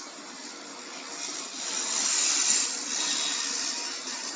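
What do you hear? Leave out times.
Laser cleaning machine ablating rust from a steel adjustable wrench.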